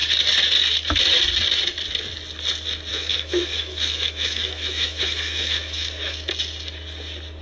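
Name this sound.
birdseed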